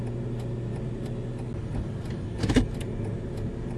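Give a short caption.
Car road noise heard inside the cabin through a dashcam: a loud low rumble that cuts to a quieter steady hum with faint regular ticks.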